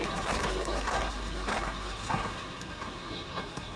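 Hoofbeats of a horse cantering on dirt arena footing, a dull thud at each stride, roughly every 0.6 s, growing fainter after the first couple of seconds.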